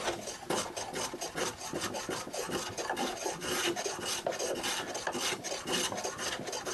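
Small block plane taking thin shavings off the end grain of a thick hardwood board, in a rapid run of short scraping strokes. The plane iron is set for a very light cut, as end grain needs.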